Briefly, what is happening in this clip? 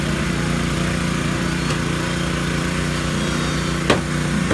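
Small gasoline engine of a hydraulic rescue-tool power unit running steadily. A few sharp cracks and snaps cut through it as the tools force the car's door.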